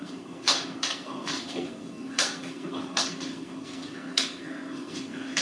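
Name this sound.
footsteps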